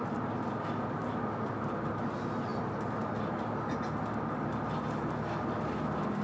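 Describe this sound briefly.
Route bus's engine and tyre noise heard inside the cabin while the bus drives along at steady speed: a steady hum with road rumble underneath.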